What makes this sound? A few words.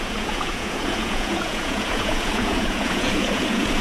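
stream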